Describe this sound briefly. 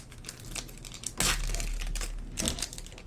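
Plastic wrapper of a Topps Chrome trading-card pack crinkling and tearing as it is handled and opened, in several short bursts.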